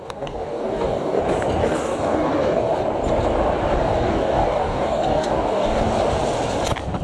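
Intamin spinning coaster car rolling along its steel track: a steady rumble with wheel clatter, and a sharper clack near the end.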